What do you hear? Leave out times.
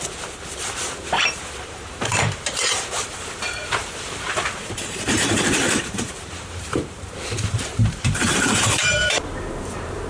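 A wooden workpiece spinning on a wood lathe while a gloved hand rubs it, making a rough hiss in two stretches.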